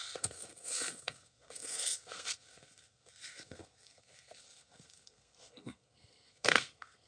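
A heat-softened deck board being twisted and pulled into a knot by gloved hands, giving irregular rasping scrapes and rubs as the board slides over itself and the floor, the loudest near the end.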